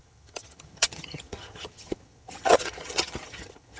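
Small cardboard product box being opened by hand: a sharp click about a second in, then a short run of soft scraping and rustling as the lid is worked open.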